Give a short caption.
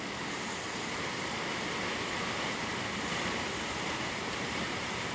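Electric blower of a homemade tornado-vortex rig running up to speed.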